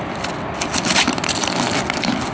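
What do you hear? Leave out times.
A dog digging into ice-crusted snow.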